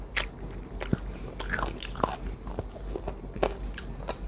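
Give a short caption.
Close chewing and biting of chicken feet and chicken carcass pieces in coconut curry, picked up on a clip-on mic: wet mouth sounds with irregular sharp crackling clicks as cartilage and bone are crunched. A faint steady high whine sits underneath.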